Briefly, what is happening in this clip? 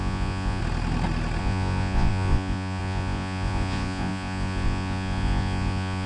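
JCB 3DX backhoe loader's diesel engine running steadily while the backhoe arm digs.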